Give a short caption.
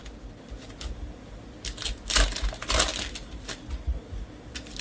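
Basketball trading-card pack wrappers crinkling and tearing as packs are ripped open by hand, in repeated short bursts, with the cards being handled between them.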